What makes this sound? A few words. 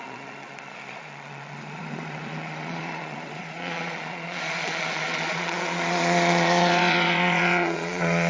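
race car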